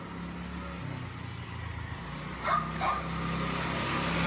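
A dog barking: two short barks close together about two and a half seconds in, and another near the end. Under the barks is a steady low hum and a rushing noise that grows louder toward the end.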